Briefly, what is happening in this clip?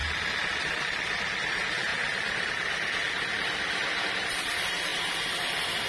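Homemade band sawmill's blade cutting lengthwise through an acacia log, a steady, unbroken saw noise.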